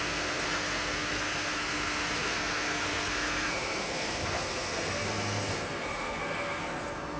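Steady machinery noise of an automated electric-motor stator production line: a dense hiss with a faint steady hum underneath and a few short low hums. It turns duller about five and a half seconds in.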